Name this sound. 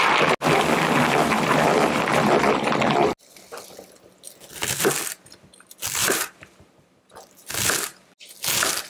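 salad spinner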